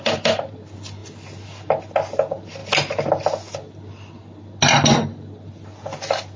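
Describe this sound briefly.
A wipe rubbed and pushed around inside the plastic brush-bar cavity of a Dyson vacuum cleaner head.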